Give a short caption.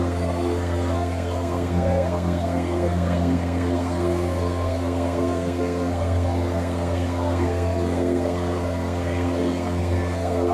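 Piper PA-28 Warrior light aircraft's four-cylinder piston engine and propeller droning steadily in cruise, heard inside the cabin.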